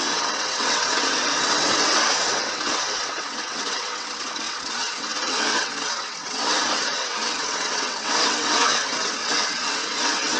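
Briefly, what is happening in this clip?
An enduro dirt bike's engine revs up and down as it is ridden hard over rough trail, heard from the rider's helmet camera. Knocks and thumps come now and then.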